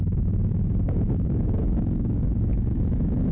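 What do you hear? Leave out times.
Motorcycle engine running at a steady speed while riding on a wet road, a loud low rumble throughout.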